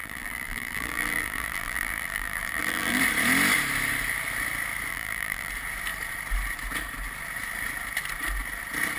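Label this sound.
vehicle engine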